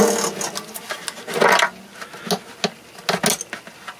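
Handling noise of hands working green masking tape around the banjo rim's metal hooks and brackets: irregular small clicks and rustles, with one louder rustle a little before the halfway point.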